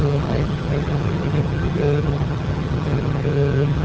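Steady rush of air past a Schleicher ASK 21 glider's canopy, heard from inside the cockpit on final approach to landing: a dense low rumble with no engine note. Brief bits of voice come through it a few times.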